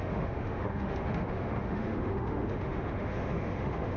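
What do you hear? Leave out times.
Onboard sound of an LS1 V8 sprintcar running hard around a dirt oval, the engine note steady and loud, dipping and climbing again a few times as the car goes through the turns.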